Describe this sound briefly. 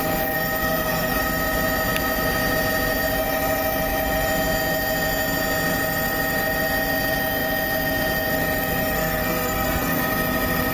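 Helicopter's turbine whine and rotor beat heard from inside the cabin, loud and steady, as it lifts off from the canyon floor and climbs.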